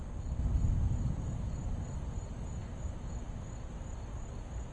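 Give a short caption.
Insects chirping in steady, evenly spaced pulses, one high chirp and a fainter, lower one, over a low rumble that swells and fades a few times.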